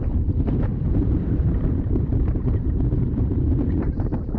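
Steady, loud low rumble of a car driving, road and engine noise picked up by a dashcam microphone. Near the end a brief high ringing tone with several pitches sounds for a fraction of a second.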